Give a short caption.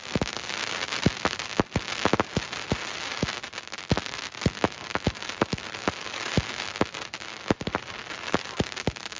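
Aerial firework shells bursting.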